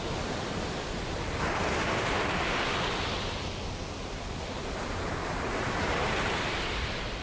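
Small waves breaking on a sandy beach and washing up and back over the sand, the surf swelling twice as waves run in.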